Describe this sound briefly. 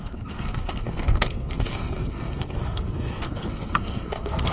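Mountain bike descending a rough forest trail at speed: constant rattling and clattering of the bike over roots and bumps, with tyre noise on dirt and a low wind rumble on the microphone.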